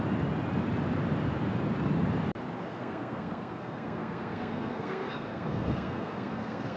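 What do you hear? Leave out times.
Outdoor harbour ambience: a steady low rumbling noise.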